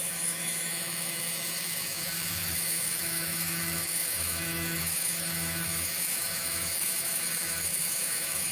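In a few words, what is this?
air scribe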